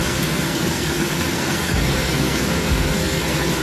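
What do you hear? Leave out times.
Whole baby barracuda frying in oil in a pan: a steady sizzle, with a steady low hum underneath.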